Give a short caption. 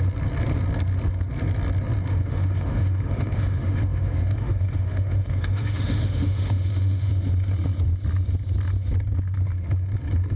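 Steady low rumble of a bicycle ride picked up by a seat-post-mounted GoPro Hero 2: road vibration and wind noise while riding on wet pavement.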